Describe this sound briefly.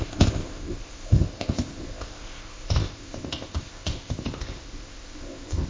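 Typing on a computer keyboard: uneven runs of keystrokes with short pauses between them.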